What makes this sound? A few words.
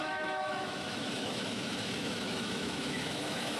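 train horn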